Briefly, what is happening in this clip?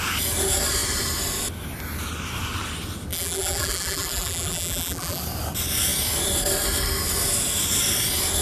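Pencil scratching on paper in a run of drawing strokes, some long and sweeping.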